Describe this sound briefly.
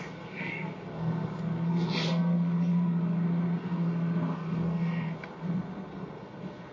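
A Jeep driving slowly over a rough dirt track.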